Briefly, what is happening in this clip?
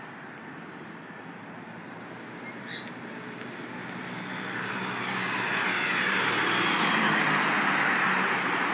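Twin-turboprop ATR 72 airliner taking off and climbing past.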